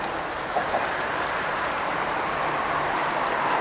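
Road traffic passing: a steady tyre-and-engine noise that swells toward the end as a vehicle draws near, with two light taps about a second in.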